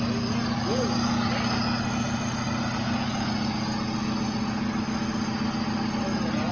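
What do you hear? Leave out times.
A car engine idling steadily, its low, even hum unchanged throughout.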